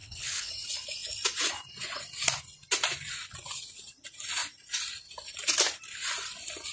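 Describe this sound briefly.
A water-soaked lump of red dirt crumbled by hand in a basin of muddy water.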